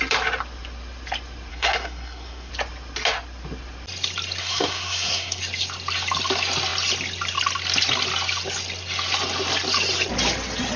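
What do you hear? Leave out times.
Light taps and clinks of kitchen utensils on a glass bowl and a metal pot, with a steady low hum underneath.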